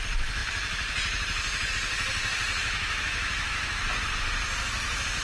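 Honda 250 motorcycle engine running steadily at low revs, with hiss over the microphone and one short louder knock about half a second in.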